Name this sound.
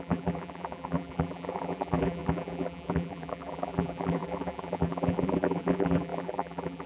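fireworks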